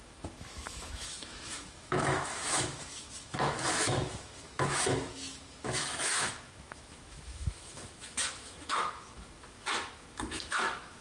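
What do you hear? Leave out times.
Drywall knife scraping through joint compound against the edge of a mud pan, loading the blade.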